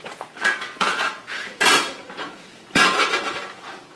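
Metal cooking pot and lid clattering as they are handled: several knocks with a short metallic ring, the loudest a little under two seconds in.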